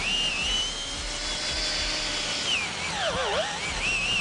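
Cordless drill boring a two-stage bit into a pine trunk, chips tearing out, with a steady high motor whine. The whine sags and recovers twice, right at the start and about three and a half seconds in, as the bit loads up in the wood.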